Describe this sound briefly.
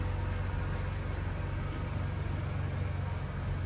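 Jeep Wrangler engine idling steadily with the hood off.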